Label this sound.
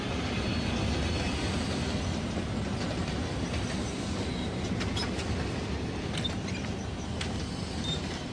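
rumble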